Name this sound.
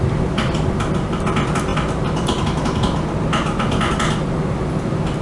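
computer keyboard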